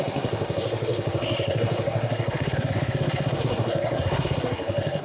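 Motorcycle engine idling with a fast, even pulsing beat, which cuts off abruptly about five seconds in.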